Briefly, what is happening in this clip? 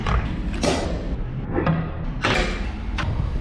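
Fingerboard tricks: sharp clacks as the small board pops and lands on a hard tabletop and knocks onto a miniature brick planter's edge, about eight clacks spread irregularly, with the wheels rolling between them.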